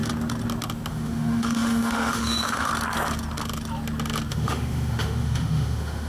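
Handling noise from a ParkZone Stinson SR-10 RC plane carried by hand with its onboard camera: irregular clicks, knocks and rattles of the airframe and camera mount, over a steady low hum.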